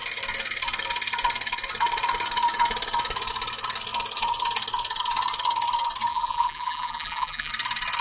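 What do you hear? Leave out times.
Tracked hydraulic anchor-installation rig running, its drive head driving a Spirafix spiral ground anchor into the ground, with a steady, fast, even pulsing.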